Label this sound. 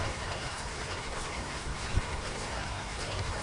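waterfall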